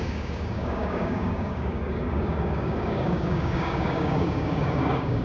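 A steady engine rumble, growing a little louder toward the end, mixed with wind noise on the microphone.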